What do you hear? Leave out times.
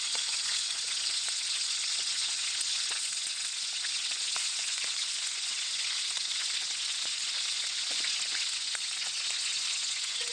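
Sausages sizzling steadily in a frying pan over a wood-burning camp stove, with scattered small pops.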